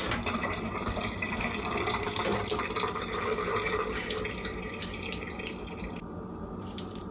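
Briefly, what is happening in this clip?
Kitchen faucet running into a stainless steel sink as a bell pepper is rinsed by hand, the flow dropping and stopping a few times along the way.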